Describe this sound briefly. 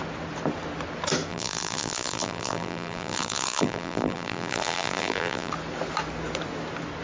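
Yashica Electro 35 GSN camera mechanism, top cover off, worked by hand: two sharp clicks.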